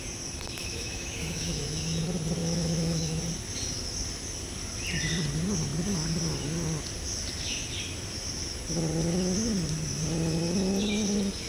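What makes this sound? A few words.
animal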